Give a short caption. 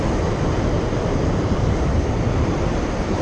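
Rough ocean surf washing steadily against a rocky shore and concrete pier, an even rushing noise.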